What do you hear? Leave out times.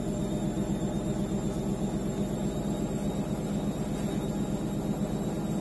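Steady low electrical hum and hiss with a faint high whine; a few faint clicks, the last as the pick goes into the brass padlock's keyway.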